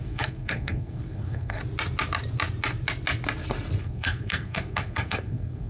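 Small plastic toy figurines clicking and tapping against a hard tabletop as a hand picks them up and moves them. The clicks are sharp and irregular: a few at first, a short pause about a second in, then a quicker run of them.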